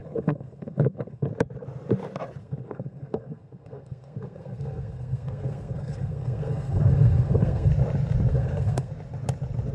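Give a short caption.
Paintball markers firing.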